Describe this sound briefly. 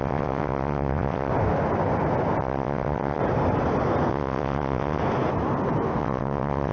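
Steady rush of river water tumbling through a dam spillway, an even roar with no breaks.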